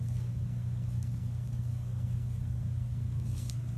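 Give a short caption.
A steady low hum, with a few faint scratches of a pen drawing on paper.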